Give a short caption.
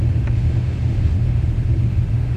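A steady low background hum with a few faint ticks scattered through it.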